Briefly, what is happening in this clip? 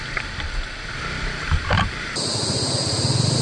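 A motorcycle rolling slowly at low revs over a wooden plank bridge, its low engine note joined by a few knocks from the planks.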